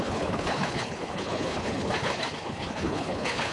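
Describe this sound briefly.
Piggyback intermodal freight train rolling past, its flatcars loaded with semi trailers. There is a steady loud rumble of wheels on rail, with repeated clacks as the wheels cross rail joints.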